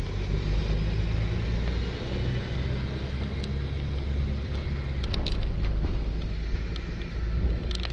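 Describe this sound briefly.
Ride noise picked up by a bicycle-mounted camera.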